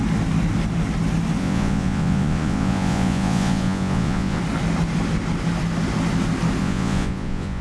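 Car cabin noise while driving on a wet road: a steady low hum from the car with the hiss of tyres on wet pavement. The hiss drops off about seven seconds in.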